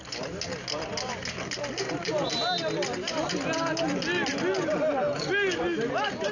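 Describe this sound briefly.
Distant shouting voices of football players and onlookers calling across an open pitch.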